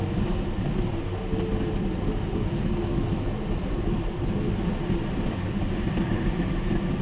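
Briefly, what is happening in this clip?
Steady rush of airflow over the canopy and fuselage heard inside the cockpit of an unpowered Mini Nimbus HS7 sailplane in gliding flight.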